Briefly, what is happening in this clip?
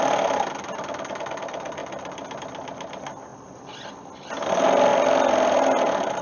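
Small oscillating (wobbler) two-cylinder steam engine, horizontally opposed and single-acting, of 5 cc, running fast on steam from a propane-fired boiler. It runs steadily, with a few short breaks in the sound.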